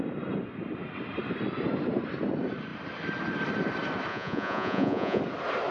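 Widebody jet airliner's engines running as it passes: a steady heavy rush with a faint whine that slowly falls in pitch.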